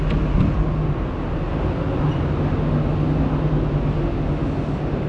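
Street traffic: a motor vehicle's engine running with a steady low hum over general city street noise.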